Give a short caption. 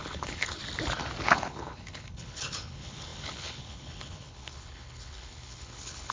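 Crinkling and rustling as a worker crawls against foil-faced insulation in a crawlspace.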